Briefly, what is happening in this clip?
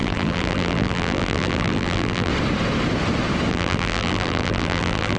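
Heavy, steady wind noise buffeting the microphone of a camera mounted on a moving BMW R1200GS Adventure motorcycle, mixed with the bike's road and engine rumble, with no distinct engine note standing out.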